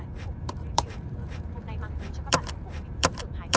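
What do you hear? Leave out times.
Laptop keys being pressed.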